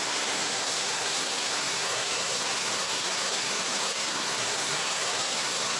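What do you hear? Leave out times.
Steady rushing noise of running water, even and unchanging throughout.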